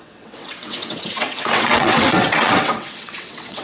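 Kitchen tap running into a stainless steel sink while a cloth is rinsed under it, the water splashing. It starts about half a second in, is loudest in the middle and dies down about three seconds in.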